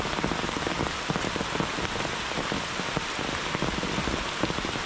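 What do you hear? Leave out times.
Steady rain pattering on leaves and a wet dirt path, an even, dense hiss of drops.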